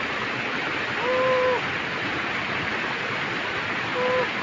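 Stream water rushing over a small rocky cascade, a steady rush. Two short steady tones sound over it, a longer one about a second in and a shorter one near the end.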